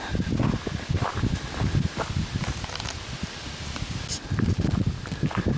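Footsteps of a person walking on a dirt road, a steady run of soft crunching steps.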